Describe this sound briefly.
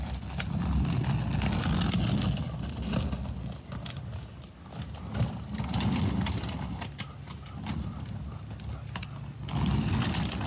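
Quad roller skate wheels rolling over rough exposed-aggregate paving.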